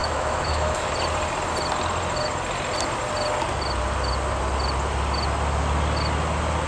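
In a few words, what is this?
insect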